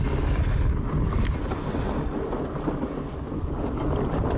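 Wind rumbling on the microphone over the rolling rattle of a fat-tyre mountain bike on a dirt trail, with scattered sharp clicks and knocks.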